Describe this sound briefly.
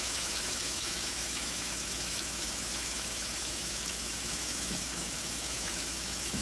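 Chicken pieces deep-frying in hot oil in an aluminium pot, sizzling steadily.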